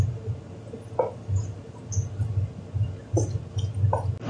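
Wooden spatula stirring a stir-fry of cucumber, shiitake mushrooms and pork belly in a stainless steel pan: soft squishing of the food with a few light clicks of wood on the pan. A steady hiss comes in near the end.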